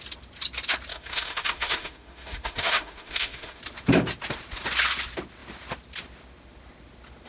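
Sponge scrubbing a bicycle's crank arm and pedal: a run of irregular brisk rubbing strokes with a few sharper clicks, which stops about six seconds in.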